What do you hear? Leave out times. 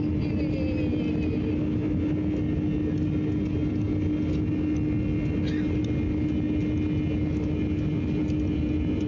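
Jet airliner's engines heard from inside the cabin during the takeoff roll: a loud, steady rush with a steady hum under it.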